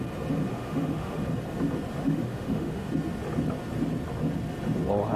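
Fetal heart monitor's Doppler ultrasound playing the unborn baby's heartbeat as steady rhythmic pulses, a little over two a second, matching the fetal heart rate of about 138 beats a minute shown on the monitor.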